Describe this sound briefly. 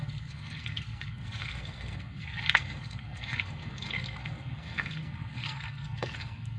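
A hand squeezing and kneading raw chicken pieces in a wet marinade of lemon juice, chili powder and salt in a plate: soft, irregular squelching, over a steady low hum.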